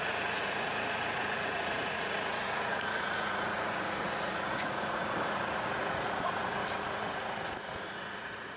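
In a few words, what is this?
outboard motor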